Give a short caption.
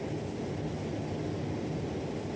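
Boeing 737 MAX 8's CFM LEAP-1B turbofan engines running at taxi power as the airliner rolls in to its stand: a steady, loud jet rush with a thin high whine.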